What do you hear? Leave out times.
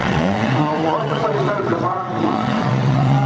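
Banger racing car engine revved hard and held at high revs while the car spins its wheels in a cloud of tyre smoke.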